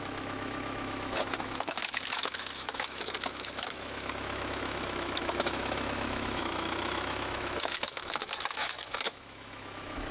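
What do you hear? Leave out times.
A car tyre slowly rolling onto and crushing hard plastic objects, among them an ASUS flat-panel gaming monitor.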